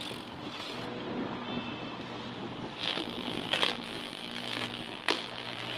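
Mountain bike ridden on concrete: steady tyre and street noise broken by a few sharp knocks, the loudest about three and a half seconds in and another about a second and a half later, as the bike lands and jolts.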